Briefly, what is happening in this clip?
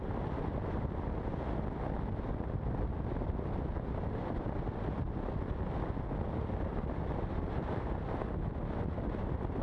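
Wind rushing over a helmet-mounted GoPro at road speed, with the Yamaha XT660Z Ténéré's single-cylinder engine running underneath.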